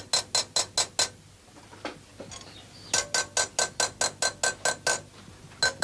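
Small hammer tapping a chasing punch into a strip of metal, engraving a decorative pattern: quick runs of light, ringing metallic taps, about five a second, in three runs with short pauses between.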